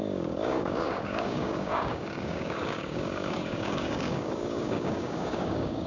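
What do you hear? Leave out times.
Snowbike engine (a dirt bike fitted with a snow track) running while being ridden, its pitch rising and falling with the throttle.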